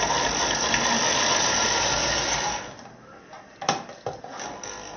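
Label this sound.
model locomotive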